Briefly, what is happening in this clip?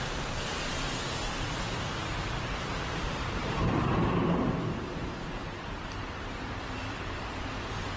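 Street traffic: cars passing one after another on the road beside the walkway.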